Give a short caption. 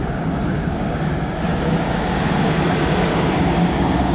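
Empty autorack freight cars rolling past on steel wheels.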